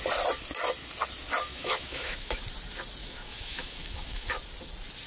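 Onion-tomato masala sizzling in oil in a kadhai. It is being stirred, with irregular scrapes and knocks of the stirring utensil against the pan, most frequent in the first half and thinning out toward the end.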